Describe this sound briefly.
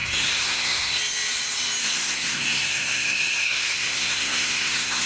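Handheld electric circular saw starting up and cutting a long straight line through a plywood sheet. It starts abruptly and runs steadily, with a high whine that wavers in pitch as the blade bites into the wood.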